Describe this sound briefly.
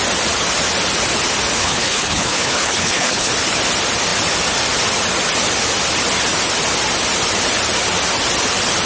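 Waterfall and creek water rushing steadily: an even, unbroken noise with no change in level.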